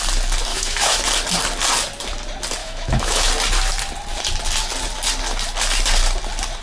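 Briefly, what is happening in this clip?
Foil wrappers of Panini Prizm football card packs crinkling and tearing as they are opened and pulled apart by hand, in a string of irregular sharp crackles.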